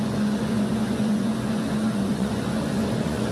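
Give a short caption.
Steady airy hiss over a low droning machine hum from spray-finishing equipment: a spray gun and its air supply running while wood stain and clear finish are applied.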